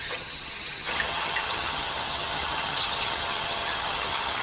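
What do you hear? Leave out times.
Insects chirping outdoors in short, repeated trains of rapid high-pitched pulses, like crickets.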